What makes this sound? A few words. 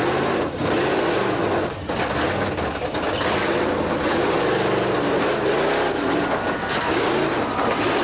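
truck engine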